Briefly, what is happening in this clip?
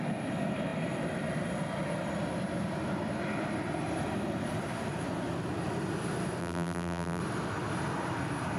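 Twin-engine US Air Force C-20 (Gulfstream) jet taking off: a continuous jet roar with high whining tones that fade as it goes.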